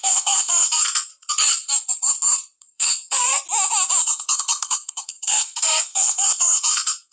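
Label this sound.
laughter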